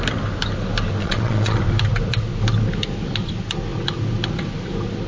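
Light, regular ticking at about three clicks a second over a low, steady rumble; the ticking fades out near the end.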